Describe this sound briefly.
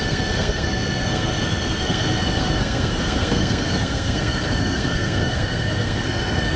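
Wheel-cutting lathe running while it machines a wheel: a steady high whine, strongest at one pitch with fainter tones above it, over a dense mechanical noise, unchanging throughout.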